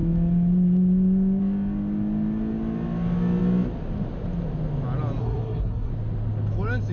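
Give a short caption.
Honda Civic Type R EP3's four-cylinder engine with an HKS exhaust, heard from inside the cabin.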